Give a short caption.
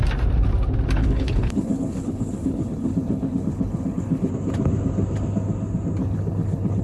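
Steady low rumble of a moving Amtrak Superliner passenger train heard from inside the car, with scattered clicks and rattles.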